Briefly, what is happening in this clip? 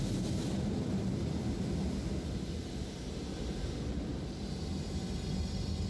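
Automatic car wash heard from inside the car's cabin.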